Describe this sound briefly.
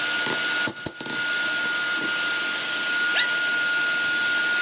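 Blacksmith's hand hammer striking a bowie knife blank forged from a lawnmower blade, held in tongs on the anvil.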